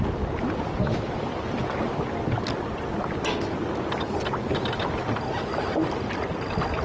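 Steady rush of wind and water aboard a J/35 racing sailboat running downwind, with scattered knocks and clicks from crew and deck gear.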